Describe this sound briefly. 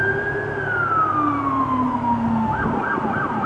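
Siren of an NYPD Emergency Service Unit Ford F550 truck responding.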